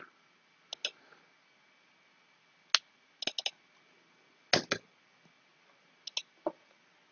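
Scattered clicks of a computer keyboard and mouse: a dozen or so isolated keystrokes and clicks in small groups, with a faint steady high-pitched hum underneath.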